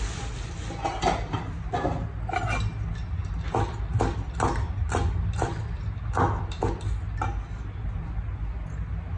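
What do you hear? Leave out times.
Irregular light clinks and taps of utensils against a serving dish.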